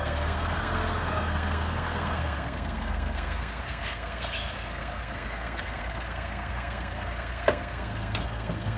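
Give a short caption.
Tandem-axle dump truck's diesel engine running.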